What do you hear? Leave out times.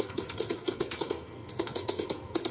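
Typing on a full-size computer keyboard.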